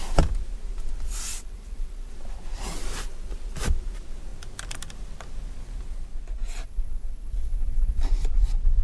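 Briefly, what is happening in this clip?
Scattered plastic clicks and rubbing as a hand works a car's rear-cabin fittings: the air-vent slats and a small hook on the door pillar. A low rumble of the phone being handled runs underneath.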